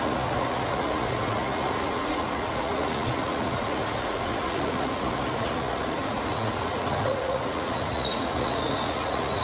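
JR East 205 series electric commuter train heard from its front cab as it runs along the track, a steady rumble with a constant high-pitched whine over it.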